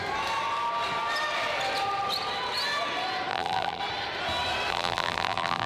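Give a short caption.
Gymnasium game sound.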